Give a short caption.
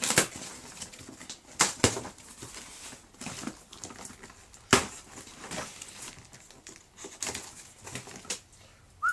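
Packing tape on a cardboard box being slit and pulled away, and the cardboard flaps folded open, giving a series of sharp rips and scrapes.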